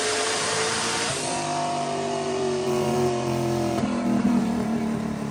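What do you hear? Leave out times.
Turbocharged race car engine making a full-throttle pull on a chassis dyno: a steady note.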